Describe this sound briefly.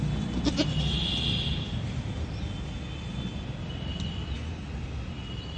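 Young goat bleating several times in high-pitched calls, over a steady low background noise.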